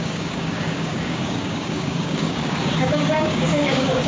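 Steady low background hum with a person's voice coming in during the last second.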